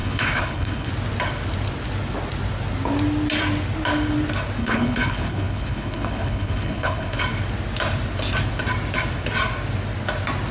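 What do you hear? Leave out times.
Metal slotted skimmer stirring vegetables in broth in a wok, with repeated sharp clinks and scrapes against the pan over a steady sizzle of the cooking pan.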